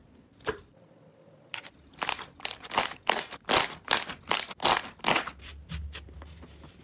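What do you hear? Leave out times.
Hands poking and squeezing thick slime.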